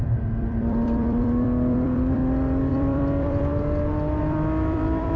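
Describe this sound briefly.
Porsche Cayman GT4's naturally aspirated flat-six heard from inside the cabin at track pace. The engine pulls up through the revs in long rising sweeps, its pitch dropping suddenly at each upshift.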